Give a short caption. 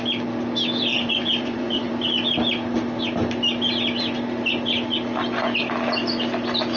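Young chicks peeping in short, repeated high chirps, while a chick dust-bathes in fine sand and dirt.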